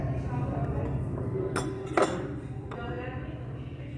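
Tableware clinking at a restaurant table: two sharp clinks about two seconds in, then a lighter one, over a background murmur of voices.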